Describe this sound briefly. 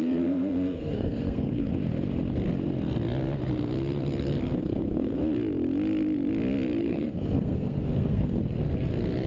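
Motocross bike engine heard from on the bike, revving hard: its pitch climbs and falls again and again as the throttle opens and shuts through the track.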